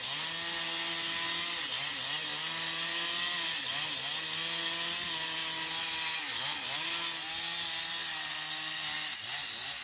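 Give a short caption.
Husqvarna two-stroke chainsaw cutting into a large wooden slab at high revs.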